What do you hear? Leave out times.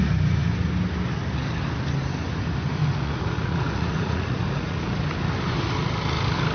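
Street traffic.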